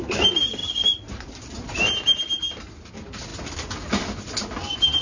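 Racing pigeons moving about with wing flaps and sharp clicks. Three high, steady peeps come near the start, about two seconds in, and near the end.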